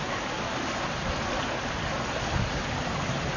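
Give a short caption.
Steady hiss of outdoor background noise.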